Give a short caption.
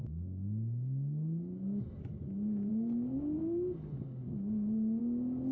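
Nissan Skyline R34 Tommy Kaira's turbocharged straight-six, heard from inside the cabin, accelerating through the gears.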